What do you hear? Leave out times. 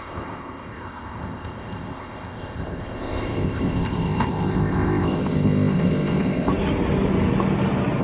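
A heavy truck's diesel engine running steadily.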